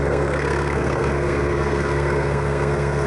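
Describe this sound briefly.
Large Model 1890 woodchipper of about 200 hp, its engine running steadily at working speed while it chews branches and foliage fed into the infeed chute.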